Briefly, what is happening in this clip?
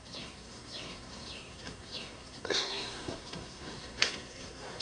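A few sharp clicks and knocks, with a run of about five short, falling chirps, like a small bird's, between them.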